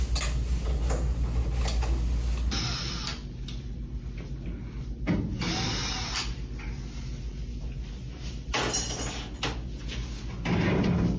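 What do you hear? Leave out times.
A handheld power drill running in several short bursts.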